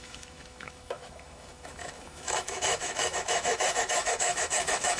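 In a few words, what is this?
hand saw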